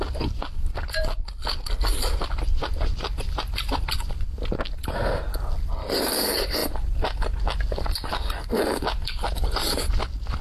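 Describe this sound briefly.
Close-miked eating: a steady run of crunching bites and chewing, with several louder bites standing out.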